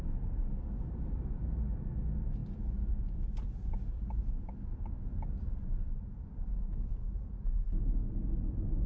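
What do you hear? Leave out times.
Steady low road and tyre rumble inside a moving Ford Mustang Mach-E, an electric car, so there is no engine sound.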